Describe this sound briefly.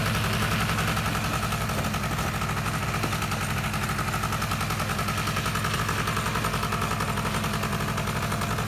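Polaris ATV engine running at a steady, even pitch while towing two logs on a line through snow.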